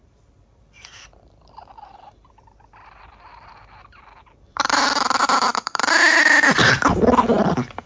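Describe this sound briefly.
A small chihuahua growling over its food in two stretches.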